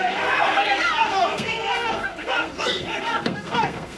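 Several people talking over one another in a scuffle, a jumble of overlapping voices.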